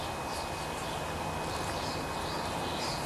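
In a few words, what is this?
birds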